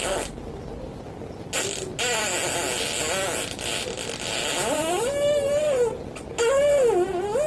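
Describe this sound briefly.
Kissing smacks and lip noises between a woman and an African grey parrot held beak to lips.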